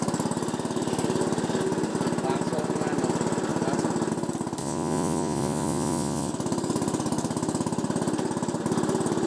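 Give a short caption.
A few knocks.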